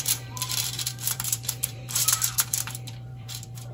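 Aluminium foil crinkling and crackling under fingers as cookie dough is placed and pressed onto a foil-lined baking sheet: a scatter of short, irregular crackles over a steady low hum.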